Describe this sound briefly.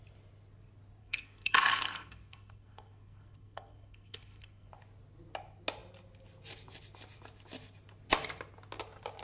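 Plastic toy fruit being cut apart with a toy knife on a plastic cutting board: irregular clacks and taps of plastic on plastic, with a few short rasps as the Velcro-joined halves are pulled apart, and pieces clinking into a ceramic bowl.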